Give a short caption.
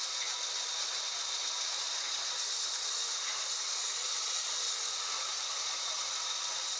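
Band sawmill running and cutting lengthwise through a log: a steady loud hiss of the blade in the wood with a constant high whine.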